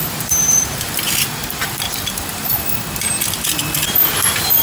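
Metal grill tongs clinking lightly against oyster shells and the wire mesh grill mat: a string of scattered small clicks and taps, more of them in the second half.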